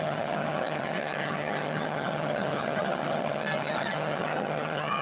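Pitch-side sound of a professional football match in a near-empty stadium: steady background noise with players shouting to each other, more often near the end, and a ball kick or two.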